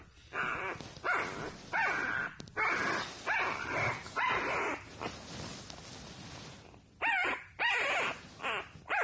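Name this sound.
puppy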